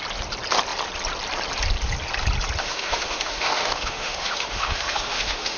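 Water from a small garden-pond waterfall trickling and splashing steadily as it spills from a spillway into the pond.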